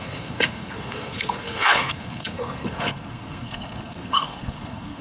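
Screwdriver and small metal parts being worked at an alternator's carbon-brush holder as the new brush unit is refitted: scattered light clicks and ticks, with one louder brief scrape about one and a half seconds in.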